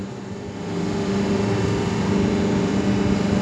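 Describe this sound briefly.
Double-die hydraulic paper plate making machine running, its motor and hydraulic pump humming steadily.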